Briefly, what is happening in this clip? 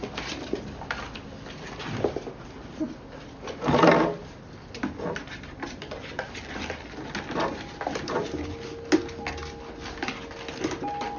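Five-week-old whippet puppies scrambling in and over cardboard boxes: scattered taps, scrapes and rustles of cardboard and of paws on the floor.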